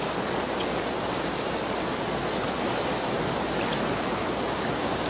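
Steady rushing of a fast river running over a rocky bed.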